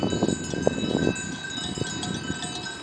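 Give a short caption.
Bells on a herd of goats ringing together at several pitches at once.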